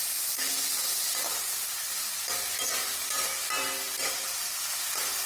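Shrimp sizzling in margarine in a metal wok while a metal spatula stirs them, scraping and clinking against the wok. The clinks come every half second or so, each with a brief metallic ring, and are most frequent and loudest in the middle.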